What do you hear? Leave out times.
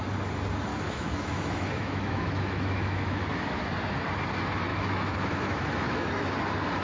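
Steady street traffic noise with a low, constant hum underneath.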